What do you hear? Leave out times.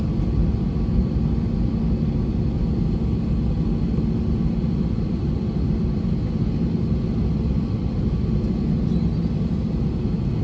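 Cabin noise of an Airbus A320neo taxiing: a steady low rumble from the Pratt & Whitney PW1100G geared turbofans at taxi power and the landing gear rolling on the taxiway, with a faint steady whine above it.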